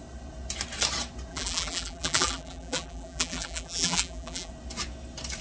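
Aluminium foil crinkling and crackling in irregular bursts as a foil-wrapped roasted fish is torn open with a fork and hands, over a steady low hum.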